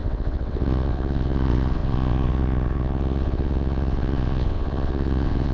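KTM 690 Enduro R's single-cylinder four-stroke engine running steadily under way, its note changing about a second in.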